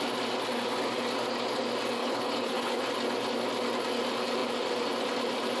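Atlas lathe running with a steady hum, spinning a homemade line-bore cutter through a Logan lathe spindle bearing.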